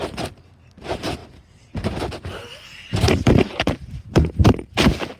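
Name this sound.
trampoline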